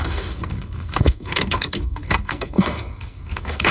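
Scattered plastic clicks and light rattles of a hand working behind a pickup's lower dash panel at the turn-signal relay and its wiring, with one sharp click about a second in.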